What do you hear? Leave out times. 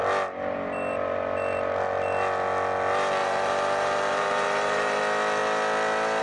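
Emergency vehicle siren yelping.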